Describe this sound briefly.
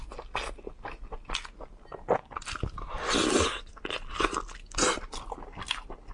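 A man chewing and biting meat off a stewed lamb leg bone, close to the microphone: rapid, irregular mouth clicks and crunching bites, with several longer, louder noisy stretches.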